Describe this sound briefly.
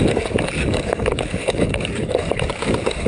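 Running footsteps through a dry grass field, heard from a camera carried by the runner: a quick, uneven series of thuds with rustling.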